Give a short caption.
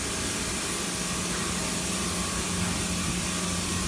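A machine running steadily: a constant low hum with an even hiss over it.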